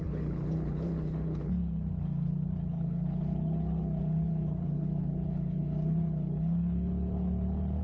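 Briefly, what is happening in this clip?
Polaris RZR side-by-side engines running under steady throttle over a dirt trail, heard from inside the open cab, the pitch drifting gently with speed.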